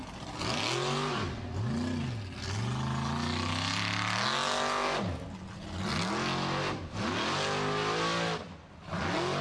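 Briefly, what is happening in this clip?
Formula Offroad hill-climb buggy's engine revving hard again and again.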